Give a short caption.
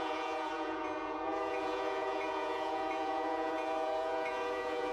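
Diesel locomotive's multi-chime air horn sounding two long blasts as the train approaches.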